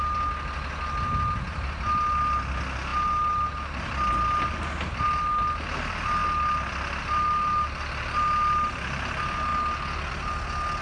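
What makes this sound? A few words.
truck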